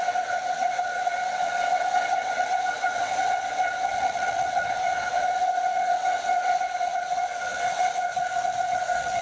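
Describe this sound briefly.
Kreuzmayr vacuum cooking kettle running, its pump and stirrer machinery giving a steady high-pitched whistling whine over a hiss.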